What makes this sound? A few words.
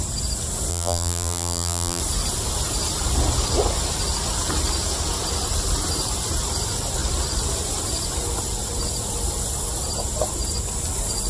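cricket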